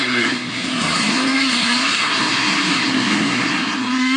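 Mega truck's engine revving hard under load, its pitch rising and falling again and again as the driver works the throttle through the obstacle course, with dirt spraying from the tyres.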